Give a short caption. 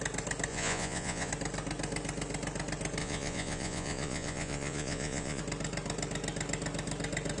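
Boat engine idling steadily, a fast even chug that does not change.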